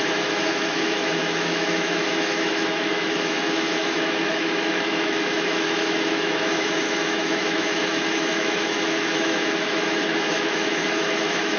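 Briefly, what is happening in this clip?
Paint spray booth running with a steady fan hum and the hiss of a compressed-air paint spray gun, whose high hiss stops briefly several times as the trigger is let off between passes.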